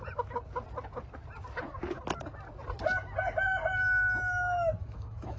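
Native chickens clucking in short repeated notes, then a rooster crows once about two and a half seconds in, a call of about two seconds that dips at its end.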